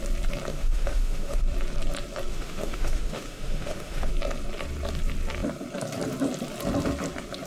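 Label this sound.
boiling syrup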